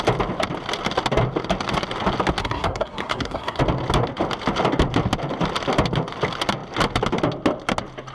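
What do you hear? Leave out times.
Heavy hail pounding a car's roof, body and glass, a dense, continuous clatter of hard hits heard from inside the cabin. The car's glass has been smashed by the hailstones.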